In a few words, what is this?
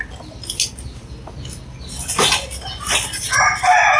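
rooster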